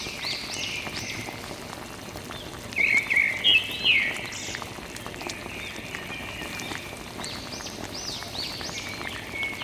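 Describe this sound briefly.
A steady trickle of water runs from a thin plastic tube onto wet dirt.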